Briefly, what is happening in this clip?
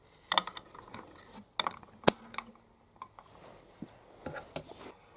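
Small metal clicks and taps from an LGA1155 CPU socket's retention plate being lowered over the processor and its steel lever pressed down and hooked under its latch. The clicks are scattered and irregular.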